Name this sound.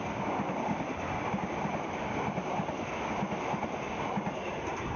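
train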